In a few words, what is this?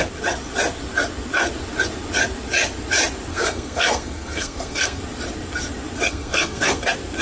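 fountain pen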